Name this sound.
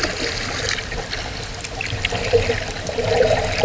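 water lapping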